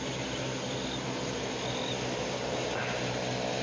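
Steady outdoor background hiss with a few faint, short high chirps, and a single click about three seconds in.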